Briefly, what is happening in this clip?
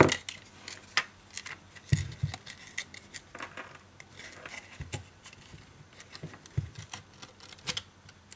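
Thin metal blade tool scraping and clicking against a smartphone's plastic frame as the display module is pried free, its adhesive softened by heating. Scattered short clicks and scrapes.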